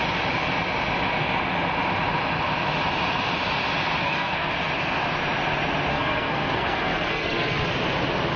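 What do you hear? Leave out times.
Jet engines of a taxiing Lufthansa Airbus A320 at taxi power.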